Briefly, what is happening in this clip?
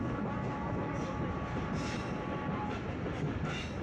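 Moving passenger train heard from inside a coach: wheels rumbling and clattering over the rails.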